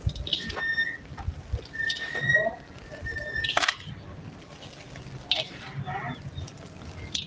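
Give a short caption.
Dry sand-cement being crumbled and squeezed by hand, with irregular gritty crunches and grit falling back into a steel bowl.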